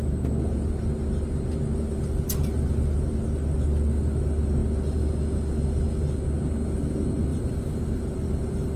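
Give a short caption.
LG Multi V VRF outdoor unit running: a steady hum with one constant mid tone over a low rumble.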